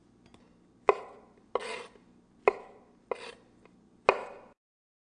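Chef's knife slicing shiitake mushrooms on a wooden cutting board: five strokes a little under a second apart, sharp knocks of the blade on the board alternating with longer, softer cuts. The sound cuts off suddenly near the end.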